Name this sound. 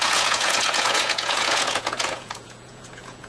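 chip bag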